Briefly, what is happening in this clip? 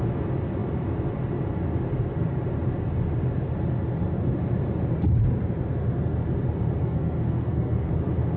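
Steady road and engine noise heard inside a moving car's cabin at motorway speed.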